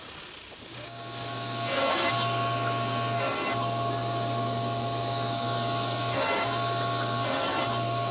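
Table saw starting up and running steadily, with four short louder bursts as wood is fed through the blade.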